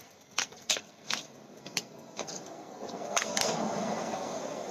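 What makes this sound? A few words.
footsteps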